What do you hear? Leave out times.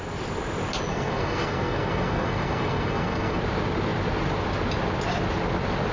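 Workshop power tool running.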